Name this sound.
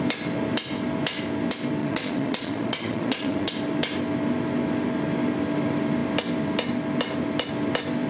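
hammer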